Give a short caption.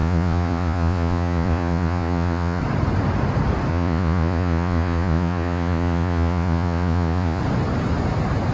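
Steady, even rush of water from a waterfall and stream running over rocks.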